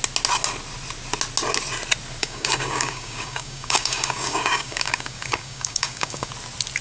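Long fingernails tapping and scratching on a small black hard case held close to the microphone: irregular sharp clicks with soft scraping between them.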